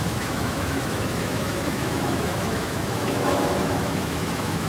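Steady rushing noise, like running water or a fan, with faint voices in the background.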